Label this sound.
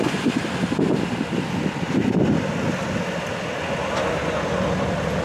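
car engine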